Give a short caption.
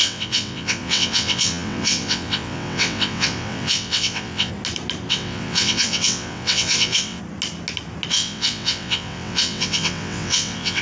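Thin wooden sticks tapped in a drum-like pattern.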